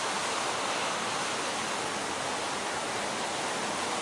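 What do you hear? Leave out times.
Large ocean surf breaking.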